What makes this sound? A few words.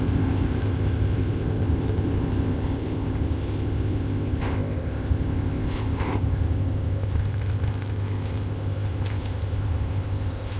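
tractor engine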